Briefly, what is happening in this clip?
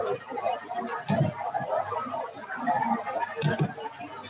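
Computer mouse clicking.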